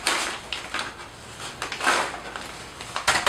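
A plastic vacuum-sealer bag crinkling in several short bursts as it is opened and handled, while freeze-dried diced chicken pieces are poured into it from a saucer.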